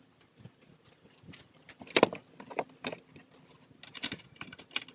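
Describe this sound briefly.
Metal hand tools clinking and rattling on the car's floor.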